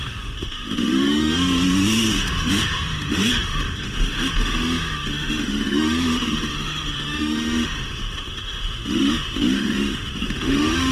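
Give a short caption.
2017 KTM 250 XC-W two-stroke single-cylinder dirt bike engine being ridden hard, revving up and dropping off in quick repeated surges. Clattering knocks are mixed in along the way.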